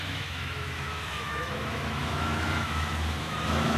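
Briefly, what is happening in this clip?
1947 Tatra 87's air-cooled V8 engine running as the car is driven on snow.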